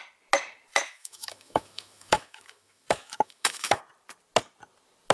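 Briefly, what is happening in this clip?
Pack axe chopping into wood.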